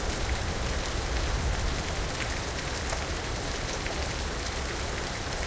Rain and thunder (great recording)
Rain and distant thunder sound, recorded from the balcony.
Recorded with Zoom H1.
No editing, only normalized in Rx Advance 9.
Enjoy!